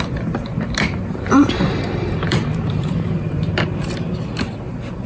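Plastic marble-run track pieces clicking and rattling as they are pushed together by hand, with a sharp plastic click about two and a half seconds in.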